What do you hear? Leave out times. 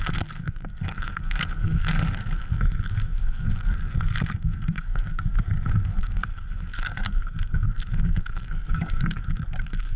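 Drift trike riding over snow: a loud, continuous rumble and rattle from the wheels, with scattered sharp knocks and wind buffeting the camera microphone.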